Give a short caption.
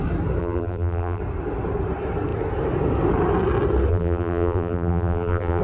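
F-16 fighter jet in flight, its engine noise a loud, steady rumble heavy in the low end.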